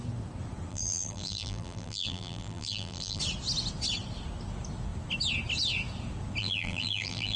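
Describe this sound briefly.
Several birds chirping and singing: short sharp calls all through.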